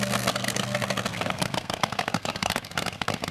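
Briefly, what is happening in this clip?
Supercharged drag-racing funny car engine running.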